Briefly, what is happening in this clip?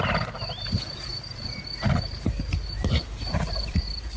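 Summer pasture ambience: a steady, pulsing insect buzz, scattered bird chirps and a low rumble of wind on the microphone.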